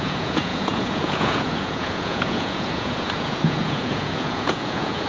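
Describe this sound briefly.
A broad-bladed knife cutting through plant stems in scattered short, sharp strikes, over a steady outdoor hiss.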